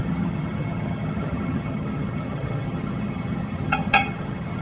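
Steady low hum of kitchen ventilation. About four seconds in come two sharp, ringing metallic clinks: metal tongs striking the char-grill grate as a lamb loin is laid on to char.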